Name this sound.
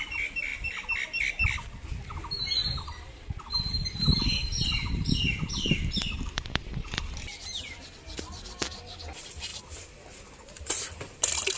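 birds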